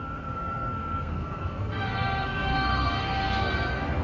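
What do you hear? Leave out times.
ЭП1М electric locomotive sounding its horn as it approaches.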